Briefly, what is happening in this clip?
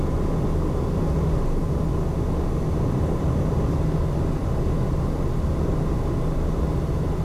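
Twin Pratt & Whitney PT6A turboprop engines and propellers of a Beechcraft King Air F90 running steadily at taxi power, a constant drone heard from the cockpit.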